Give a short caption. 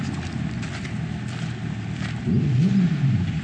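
Outdoor ambience.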